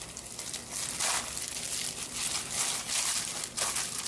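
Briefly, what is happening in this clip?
Disposable plastic glove crinkling and rustling in irregular strokes as a hand tosses julienned radish salad (musaengchae) in a glass bowl.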